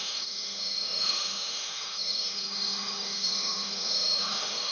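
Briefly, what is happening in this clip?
Bench grinder running with a steel cleaver blade pressed against its wheel, the grinding noise swelling and dipping as the blade is worked.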